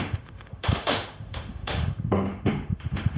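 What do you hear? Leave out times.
Irregular knocks, clicks and rustling as a Bosch bagless canister vacuum cleaner's hose, wand and power cord are handled and the plug is pushed into a wall socket. The vacuum's motor is not running.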